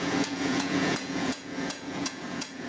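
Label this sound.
hammer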